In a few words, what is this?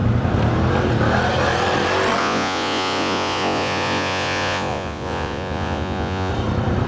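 ATV engine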